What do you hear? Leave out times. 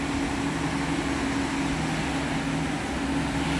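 Steady engine hum holding one constant low pitch, with no change in speed.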